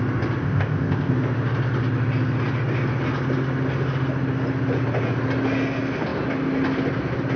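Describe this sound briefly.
Freight train of tank cars rolling past, a steady rumble of steel wheels on the rails.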